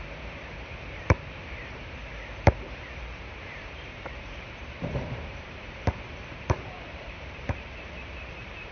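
A basketball being shot and bounced on an outdoor court: about five sharp knocks at uneven intervals, with a brief rattle around the middle, over a steady hiss.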